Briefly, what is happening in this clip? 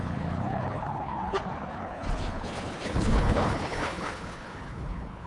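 Car driving past.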